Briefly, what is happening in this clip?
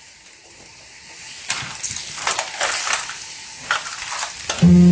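Aluminium drinks can being opened.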